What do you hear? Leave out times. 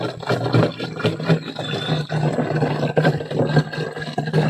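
Liquid poured in a thin stream from a large plastic jug into a small bottle, gurgling and splashing.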